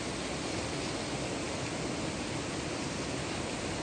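Water rushing steadily over small waterfalls and rapids in a rocky stream.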